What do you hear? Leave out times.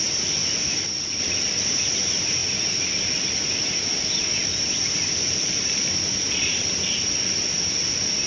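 Steady insect chorus: a continuous high-pitched trill from many insects, with a few faint short bird chirps now and then.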